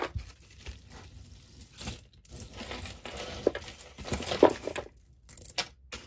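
Metal chains and beads of costume jewelry clinking and rattling as pieces are picked out of a tangled pile by hand, busy for about five seconds, then a few lighter clinks.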